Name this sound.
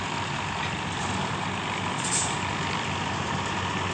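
truck engine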